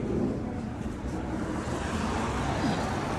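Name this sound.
car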